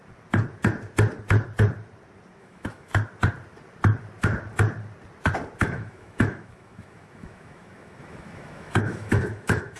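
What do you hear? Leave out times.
A wood chisel being driven down into a wooden block to hollow out carved recesses.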